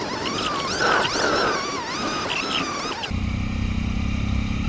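High, warbling tones that wander up and down in pitch, cutting off abruptly about three seconds in. After the cut, an adventure motorcycle's engine runs steadily as a low, even drone.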